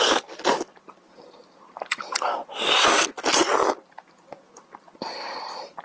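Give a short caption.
Close-miked slurping and sucking bites of soft, juicy ripe mango flesh, in several loud, irregular bursts with quieter wet mouth sounds between.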